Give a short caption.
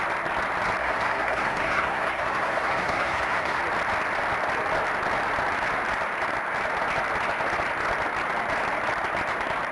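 Loud audience applause.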